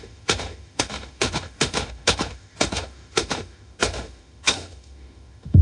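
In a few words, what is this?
CD player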